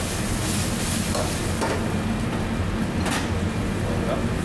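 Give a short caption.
Vegetables sizzling in a steel wok over a gas burner after a splash of white wine.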